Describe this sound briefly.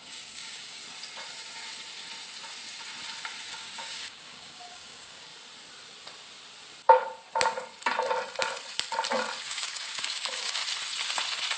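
Minced garlic sizzling in hot oil in a nonstick pan.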